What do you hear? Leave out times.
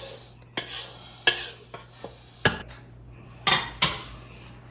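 Metal spoon scraping and clinking against a mixing bowl and a glass baking dish as meatloaf mixture is scooped in.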